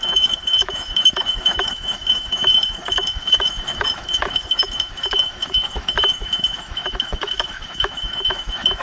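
A dog running along a leaf-covered trail, heard from an action camera harnessed to its back: a quick, uneven run of footfalls and jostling thumps and clicks, over a constant high-pitched whine.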